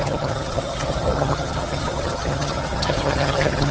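Mutton pieces bubbling hard in a large pan of reduced stock with oil, a steady boiling with faint scattered pops.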